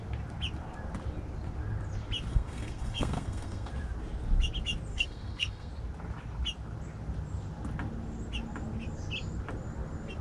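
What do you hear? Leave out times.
Small songbirds chirping.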